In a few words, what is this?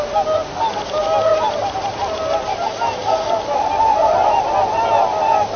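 swan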